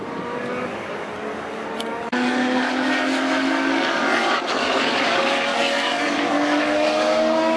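Race car engines accelerating through the gears, each engine note climbing slowly in pitch and then dropping back, with several cars overlapping. The sound gets abruptly louder about two seconds in, and there is wind noise on the microphone.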